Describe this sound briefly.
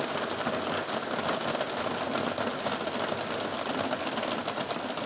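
Heavy downpour.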